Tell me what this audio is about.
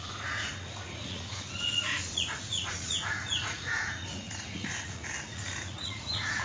Birds of Bengal
west bengal's morning birds like indian myna & crow.
birds, crow, indian, myna, westbengal